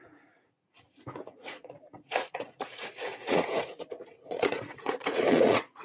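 Cardboard backing of a Pokémon trading-card blister pack being torn open by hand, with the plastic blister rustling. It is a string of short rips and rustles, ending in a longer, louder rip about four and a half seconds in.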